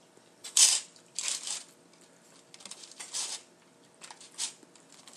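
Close-up eating and food-handling sounds: a series of about seven short, crisp crackling noises, the loudest about half a second in.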